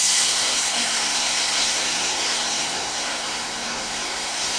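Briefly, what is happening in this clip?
Steam locomotive, the LMS Stanier 8F No. 48151, letting off steam.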